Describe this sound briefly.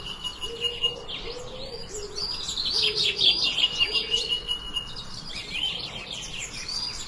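Songbirds singing.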